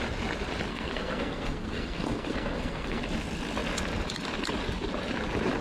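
Gravel bike rolling along a track: steady tyre noise with a low rumble, and a few sharp clicks and rattles, most of them a little after the middle.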